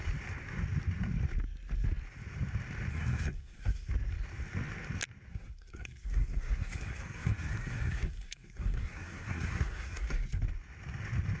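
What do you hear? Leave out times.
Cross-country ski sliding and scraping over packed snow in classic strides, the swish swelling and dropping with each stride, with a heavy rumble and occasional knocks from the boot-mounted camera.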